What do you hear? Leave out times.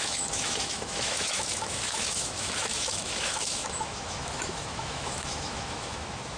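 Raw pork-and-beef mince with herbs and rice being kneaded by hand in an enamel pot.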